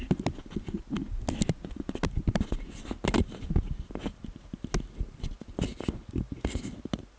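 Handling noise from the camera being picked up and repositioned: an irregular jumble of knocks, clicks and rubbing close to the microphone, with low rumble.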